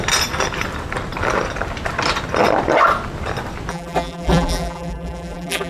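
Handling noise from camera-bag contents being moved by hand: scattered rustling and light clicks, a louder spell of rustling about two and a half seconds in, and a sharp knock a second or so later.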